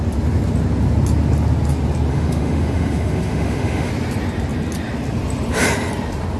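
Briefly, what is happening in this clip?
Street traffic: cars passing along a seaside road, heard from the sidewalk as a steady low rumble.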